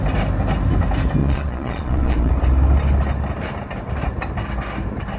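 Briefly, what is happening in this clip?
Large crawler bulldozer at work: its diesel engine runs under load while the steel tracks clank and rattle irregularly and the blade shoves rocky soil.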